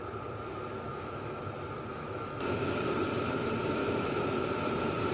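Vevor diesel heater running steadily: an even whir of its fan and burner with a steady high tone. About two and a half seconds in, the sound jumps louder and brighter.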